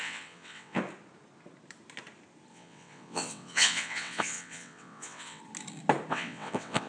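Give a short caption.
Paper crackling and rustling as it is crumpled, pressed onto the wet spray paint and peeled off, with a few short hissing bursts from a spray-paint can.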